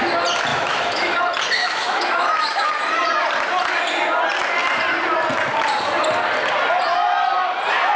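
Basketball dribbled on a hardwood gym floor during live play, a quick series of sharp bounces, under shouting and talking from players and crowd in the gym.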